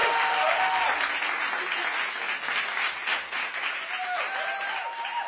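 Crowd applauding, dense clapping with a few voices calling out over it; it gradually fades out.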